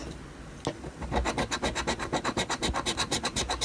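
A large coin scratching the coating off a paper scratch-off lottery ticket. A single tap comes about a second in, then quick, even back-and-forth strokes at about nine a second.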